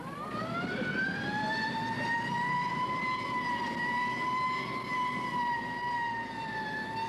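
Police car siren winding up over the first two seconds to a steady high tone that wavers slightly in pitch, over the rumble of the car's engine and road noise as it answers a shooting call.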